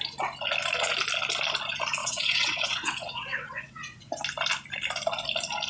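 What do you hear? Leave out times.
Domestic ducks dabbling wet feed from metal bowls: a steady, busy mix of wet slurping, splashing and quick clicks of their bills.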